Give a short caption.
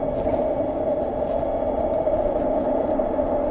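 Harley-Davidson LiveWire electric motorcycle on the move: steady wind and tyre noise, with a faint high whine from the electric motor that rises slightly early on and no engine sound.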